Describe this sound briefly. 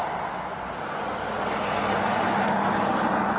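Road traffic: a motor vehicle passing on the road.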